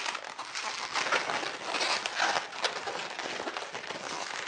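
Inflated latex 260 twisting balloons rubbing and squeaking against each other and against hands while being twisted into pinch twists.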